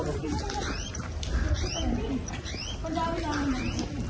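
A bird calling repeatedly, a string of short rising chirps about two a second, over voices in the background.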